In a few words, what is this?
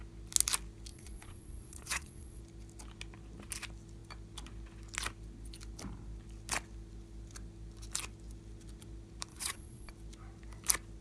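clay mould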